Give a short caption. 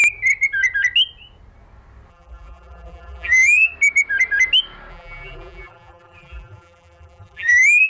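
Female white-rumped shama (murai batu) calling.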